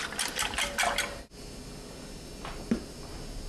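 Wire balloon whisk beating pancake batter in a glass bowl, its wires clicking rapidly and evenly against the glass. The whisking stops abruptly about one and a half seconds in, followed by a couple of light knocks.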